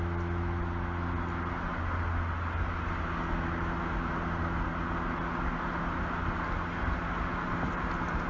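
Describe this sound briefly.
Mazda Roadster's four-cylinder engine and exhaust pulling at a steady mid-range speed of about 3000 rpm, over road and wind noise.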